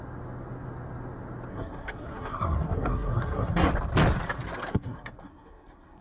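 Road noise inside a car, then a heavy rumble and, about four seconds in, two sharp crunching knocks a moment apart as the car runs into the back of the car ahead.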